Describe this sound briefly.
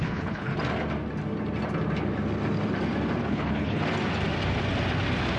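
Komatsu hydraulic excavator's diesel engine running steadily under load while its bucket digs into a pile of crushed stone.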